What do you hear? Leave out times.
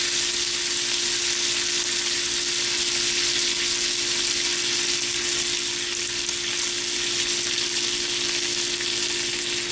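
Strips of maple bacon sizzling and crackling in a nonstick frying pan.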